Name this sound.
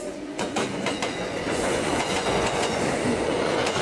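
train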